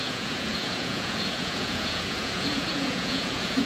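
Steady rushing background noise of the hall, even throughout, with a faint voice briefly near the end.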